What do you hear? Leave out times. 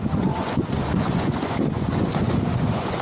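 Pedal go-kart rolling over paving stones, its wheels rumbling and rattling unevenly.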